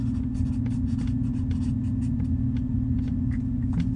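Steady low hum with faint, scattered light clicks and scratchy rustles, as of something being handled or written on.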